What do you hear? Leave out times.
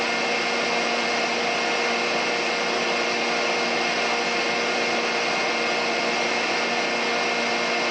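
Sullivan-Palatek 50 hp rotary screw air compressor running: a steady, loud whine and rush with several fixed tones.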